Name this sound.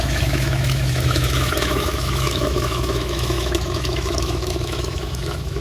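liquid pouring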